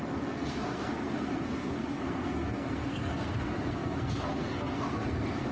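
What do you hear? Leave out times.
Steady low rumble of room noise in a yakiniku restaurant, with faint voices in the background.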